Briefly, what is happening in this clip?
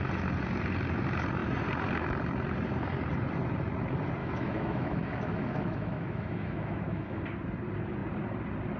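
CH-53E Super Stallion heavy-lift helicopters flying overhead: a steady, loud rotor chop over turbine noise.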